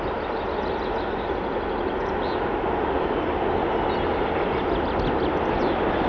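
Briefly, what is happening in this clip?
Diesel locomotive hauling a long train of passenger coaches approaching.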